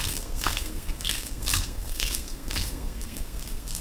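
Chopped boiled egg and mayonnaise filling, with chopped coriander, being stirred in a ceramic bowl: wet, crunchy mixing strokes, about ten in quick succession, two to three a second.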